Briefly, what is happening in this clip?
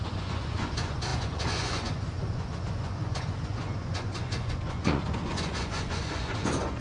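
Vehicle engine running with scattered rattles and clunks, as an SUV is driven up onto a car-hauling flatbed trailer with a wooden deck.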